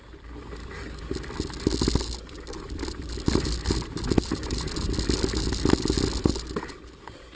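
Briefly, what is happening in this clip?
Mountain bike riding down a rough dirt trail: continuous rattling and clattering of the bike over the bumpy ground.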